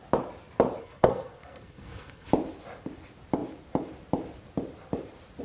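A stylus writing on a tablet: a string of sharp, irregularly spaced clicks as the pen tip taps down stroke by stroke, with faint scratching between them.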